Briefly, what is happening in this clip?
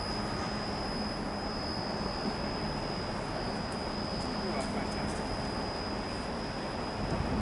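A machine running steadily.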